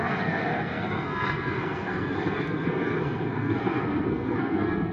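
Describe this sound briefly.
Twin-engine business jet taking off and climbing away at takeoff thrust.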